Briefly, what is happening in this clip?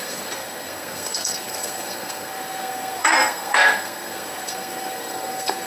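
A metal spoon clinks against glass bowls as jelly cubes are scooped out and laid on the dish.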